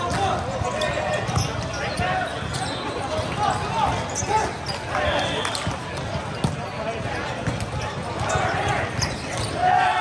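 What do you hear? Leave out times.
Volleyball tournament hall din: many players' voices calling and shouting over one another across several courts.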